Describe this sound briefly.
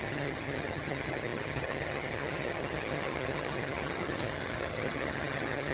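Surf breaking on a beach: a steady rushing wash of waves, with wind on the microphone.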